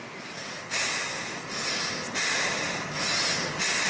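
A person breathing loudly, three breaths about one and a half seconds apart, each starting sharply and fading over about a second.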